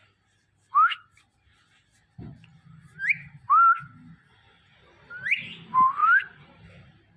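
Indian ringneck parakeets giving about six short, clear whistles, each sweeping quickly upward in pitch.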